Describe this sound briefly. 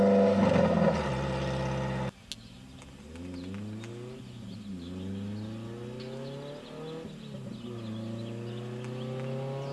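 Toyota 4A-GE twin-cam four-cylinder engine in a Lotus Europa, running on open headers with no muffler, revving hard and accelerating up through the gears, its pitch climbing and dropping at each shift.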